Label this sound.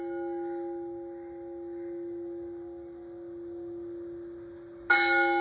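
bell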